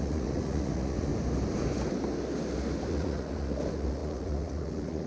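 Ocean surf washing steadily against a rocky shore, with wind rumbling on the microphone.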